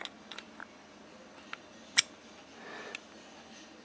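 Plastic pod cartridge and body of a Joyetech Exceed Edge pod vape being handled: a scatter of light clicks and taps as the pod is worked in the device. The loudest is a single sharp click about two seconds in.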